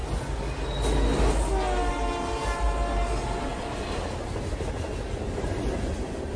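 Canadian National diesel freight locomotive passing with a heavy low rumble. Its air horn sounds one long blast about one and a half seconds in, lasting about two seconds.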